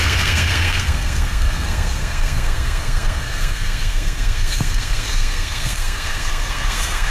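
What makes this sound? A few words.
rain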